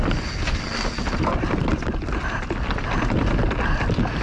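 Mountain bike descending a downhill trail, heard from the rider's camera: wind buffeting the microphone, tyres running over dirt and rock, and the bike rattling and clicking over bumps.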